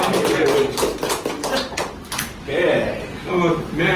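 Scattered applause from a small audience, a run of quick, uneven hand claps that dies away about two and a half seconds in, followed by voices.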